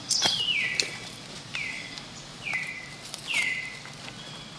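High-pitched animal calls, about five short squeaks that each slide down in pitch, coming roughly once a second, with a few faint clicks near the start.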